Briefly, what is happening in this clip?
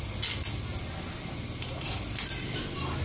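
Small metal engine parts clicking and clinking as they are handled at a motorcycle crankcase.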